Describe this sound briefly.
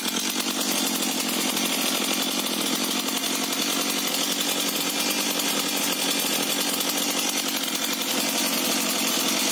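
Brand-new Stihl MS 170 chainsaw's small two-stroke engine running steadily on its first start.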